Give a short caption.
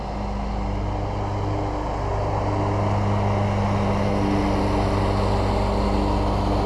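Scag Cheetah zero-turn riding mower running steadily with its blades cutting grass, a continuous engine hum.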